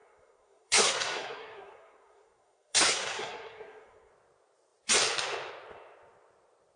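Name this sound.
rifle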